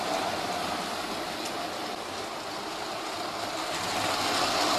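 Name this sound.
train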